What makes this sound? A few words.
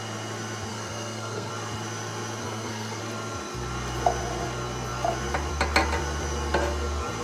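stand mixer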